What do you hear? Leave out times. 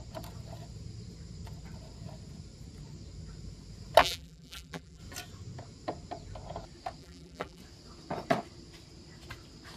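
Scattered clinks and knocks of metal hand tools and parts being picked up, handled and set down on concrete, with a steady high insect buzz behind.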